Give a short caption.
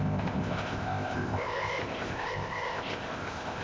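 Fast radio-controlled speedboat running laps, its motor's pitch rising and falling as it speeds back and forth across the water. It grows louder on several close passes, with wind buffeting the microphone.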